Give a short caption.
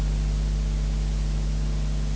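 Steady electrical hum with a low buzz and its overtones under an even hiss, unchanging throughout: an audio track carrying no programme sound, only the noise of the recording chain.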